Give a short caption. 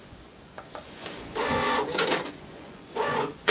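Star TSP700II receipt printer printing an end-of-day audit report after a few light keypad presses.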